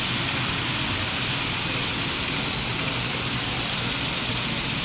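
HO scale model freight cars rolling past on the track, a steady hiss over a low rumble.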